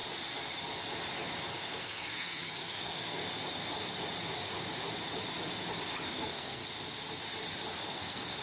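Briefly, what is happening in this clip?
Large sawmill band saw running steadily while a teak log is fed through its blade, an even, unbroken loud hiss of the blade cutting through wood.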